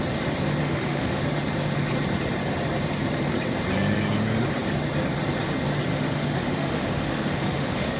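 Wire EDM machine running a cut through a steel LS truck oil pan submerged in its water tank: a steady machine hum under an even rush of noise, with a brief shift in the hum about four seconds in.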